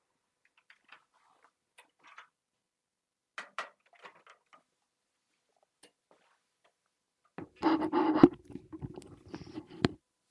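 Handling noise on an open microphone: scattered faint clicks and rustles, then a louder rustling, crackling burst about seven and a half seconds in that lasts some two and a half seconds.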